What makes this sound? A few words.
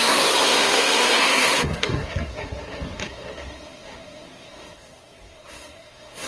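table saw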